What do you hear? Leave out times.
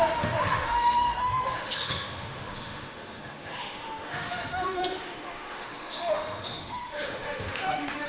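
Live game sound of a basketball being dribbled on a hardwood gym floor, with the chatter and shouts of players and spectators echoing in the hall.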